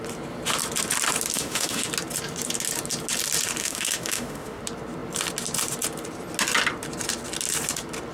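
Foil trading-card pack wrappers crinkling and crackling as a pack is cut open with scissors and handled. The sound comes in two stretches with a short lull in the middle.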